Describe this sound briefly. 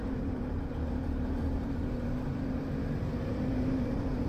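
Scania DC9 nine-litre five-cylinder diesel of a Scania K280UD double-decker bus heard from inside the cabin, running under load with road noise.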